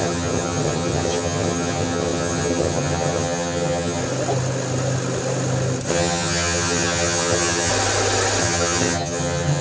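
Countertop blender motor running loudly, with a steady whirring and churning; the motor note shifts a few times, about three and a half, six and nine and a half seconds in.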